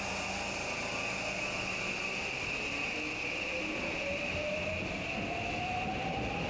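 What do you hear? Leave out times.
Hokushin Kyuko Railway 7000 series electric train pulling away.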